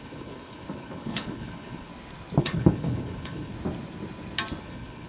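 Fireworks going off across the water: about five sharp cracks with a short ringing tail, the heaviest cluster of bangs coming just past the middle.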